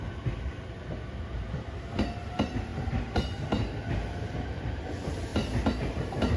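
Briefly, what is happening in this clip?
E217 series electric train departing, its wheels clattering over rail joints at close range, with the clacks coming closer together as it gathers speed and a motor whine rising in pitch.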